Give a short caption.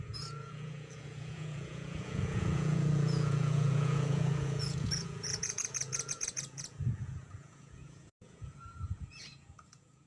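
A caged oriental magpie-robin in its water bowl.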